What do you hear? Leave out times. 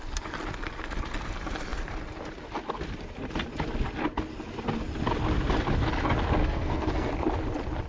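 Mountain bike riding fast down a dirt trail, heard from a chest-mounted camera: tyres rumbling over the ground, wind buffeting the microphone, and many small rattles and clicks from the bike.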